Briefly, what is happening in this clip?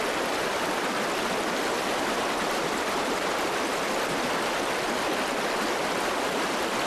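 Mountain river cascading over boulders in small waterfalls and white-water rapids: a steady, even rush of fast water.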